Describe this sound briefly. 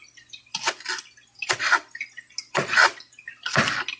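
Knife chopping a red onion on a plastic cutting board.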